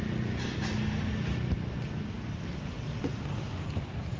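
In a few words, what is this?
wrench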